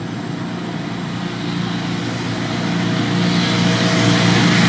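Engine of a motor vehicle running and approaching, growing steadily louder.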